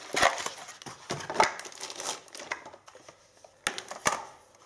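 Cardboard packaging rustling and crinkling as a computer mouse is worked free of its cardboard insert. Near the end, two sharp clicks about half a second apart.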